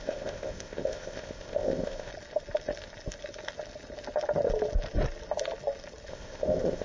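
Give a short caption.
Muffled underwater sound through an action camera's waterproof housing: water moving and bubbling.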